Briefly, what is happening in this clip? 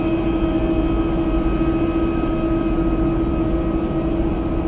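Boeing 767-300ER jet airliner coming in to land.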